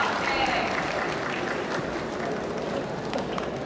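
Spectators applauding as a gymnast finishes a parallel bars routine, slowly fading, with a few shouting voices at the start.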